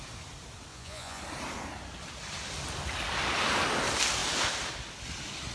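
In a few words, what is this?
ocean waves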